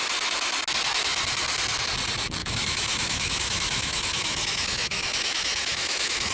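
P-SB7 Spirit Box scanning the radio band: steady static hiss with a few brief dropouts.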